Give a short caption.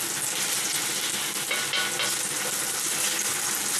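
Chopped onions sizzling steadily in hot olive oil in a wok, with a few short clicks.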